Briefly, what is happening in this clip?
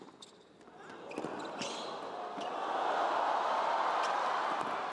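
Tennis rally.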